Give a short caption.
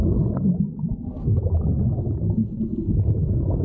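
Muffled rumbling and gurgling of moving water heard from a submerged camera, with scattered light clicks and knocks.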